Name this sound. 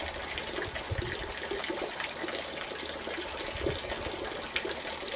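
ambience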